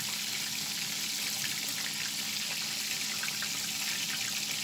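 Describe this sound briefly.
Breaded beef escalopes deep-frying in hot oil in a small saucepan.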